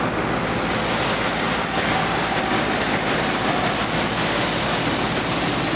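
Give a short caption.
1987-model Fiat tractor engine running steadily under load, driving a belt-driven guar thresher, its drive and threshing drum adding a dense, continuous rattle and rush over the engine's hum.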